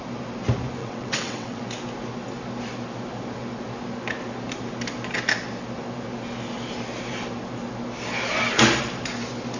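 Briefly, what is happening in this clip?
Canvas stretching work: irregular sharp clicks and knocks of tools against the wooden stretcher frame, with rustling of the canvas being handled, over a steady low hum.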